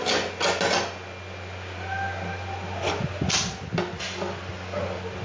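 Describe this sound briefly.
Metal clinks and knocks as a steel sword guard and wooden handle are worked onto a katana's tang.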